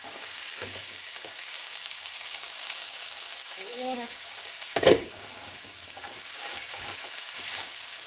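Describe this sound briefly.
Broccoli sizzling in a frying pan while a spatula stirs it, with small scrapes and taps against the pan.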